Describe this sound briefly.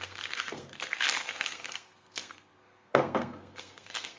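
Plastic anti-static bags crinkling as 3.5-inch hard drives are unwrapped by hand.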